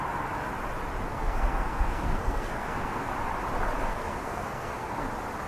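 Wind gusting through bare tree branches, a steady rushing that swells twice and eases near the end, with low rumbling from wind buffeting the microphone.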